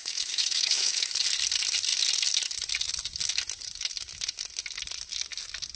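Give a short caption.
Dried bay leaves dropped into hot oil in an aluminium pot, sizzling and crackling at once as they hit.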